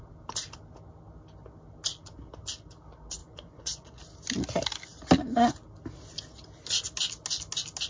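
Small pump-spray bottles of Tim Holtz Distress spray misting ink onto paper: short hissing squirts, several separate ones, then a quicker run of squirts near the end. A couple of knocks from bottles being handled come about halfway through.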